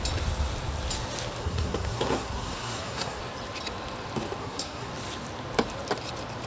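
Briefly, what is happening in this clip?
Fillet knife working a flathead catfish fillet off the carcass on a plastic table: a scatter of small irregular clicks, taps and scrapes as the blade cuts and knocks against the fish and the table.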